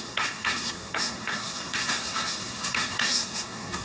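Chalk writing on a blackboard: faint, short strokes and taps at uneven intervals, about two a second.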